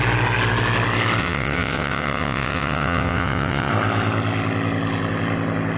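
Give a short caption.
Hawker Hurricane Mk I and Supermarine Spitfire Mk V flying past together, their Rolls-Royce Merlin V12 engines droning.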